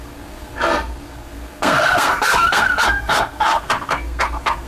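A man laughing hard. About two seconds in his laugh turns into a high, held squeal, followed by a string of short breathy laughs, about three to four a second.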